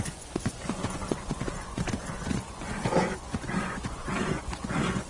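A horse's hooves beating on dry dirt at a fast run, in a steady rhythm of strides that grows louder and fuller from about halfway through.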